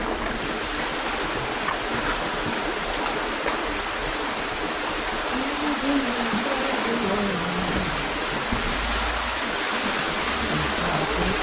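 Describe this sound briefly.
Small waterfall pouring down a rock face into a shallow rock pool: a steady, even rush of falling and running water.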